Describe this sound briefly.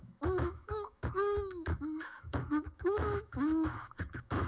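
Layered a cappella track playing back: beatboxed percussion clicks over a low bass line keep a steady beat throughout.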